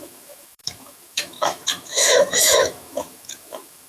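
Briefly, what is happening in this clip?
Close-miked chewing and mouth smacks of someone eating spicy papaya salad with salmon, many short irregular wet clicks.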